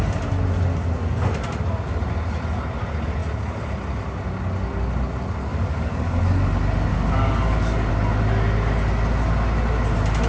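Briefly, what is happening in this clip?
Scania DC9 9.0-litre diesel engine and ZF Ecomat automatic gearbox of a Scania N94UB bus, heard from inside the saloon while under way.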